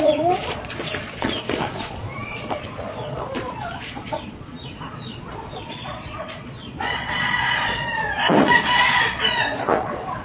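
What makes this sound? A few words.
rooster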